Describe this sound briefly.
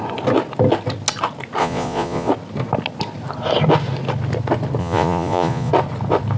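Close-miked eating of dal and rice by hand: wet chewing and mouth smacks, with fingers mixing the food on a steel plate. Many short, sharp clicks throughout.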